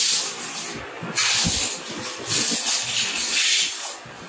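Clear plastic wrapping being pulled and torn off a cardboard parcel, crinkling and rustling in several bursts, the loudest about three and a half seconds in.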